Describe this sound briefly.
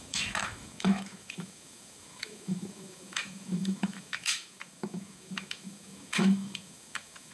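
Small screwdriver clicking and scraping against the metal back panel of an Elsys Satmax HD satellite receiver as it works at the warranty seal, with irregular light knocks from the box being handled on the table.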